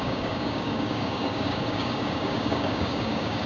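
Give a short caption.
Class 40 diesel-electric locomotive on the move, heard from inside its cab: its English Electric 16-cylinder engine runs steadily under the rattle of the wheels over the rails.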